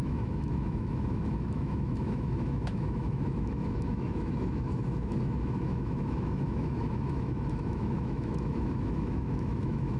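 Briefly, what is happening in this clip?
Steady cabin noise of a Boeing 737-900ER on final approach, heard from a window seat beside the wing: a loud, even rumble of airflow and CFM56-7B engines with a steady hum and a higher whine held above it, unchanging throughout.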